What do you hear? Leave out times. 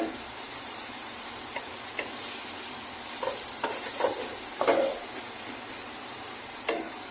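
Raw ground pork with chopped onion and garlic frying in a nonstick pan with a faint, steady sizzle.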